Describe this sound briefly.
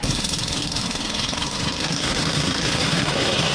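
Stock Coleman CT200U mini bikes' small single-cylinder engines running hard at full throttle as the bikes race over dirt, rising and falling as they pass, with a few sudden jumps in level.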